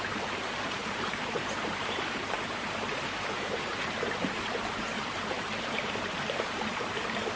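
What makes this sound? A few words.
stream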